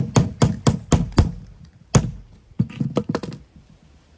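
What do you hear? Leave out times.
Hammer blows knocking on wood at a wooden workbench: a few single strikes.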